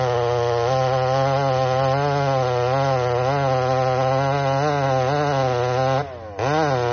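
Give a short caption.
Pioneer P38 chainsaw with a hand-filed full-house chain. It runs steadily.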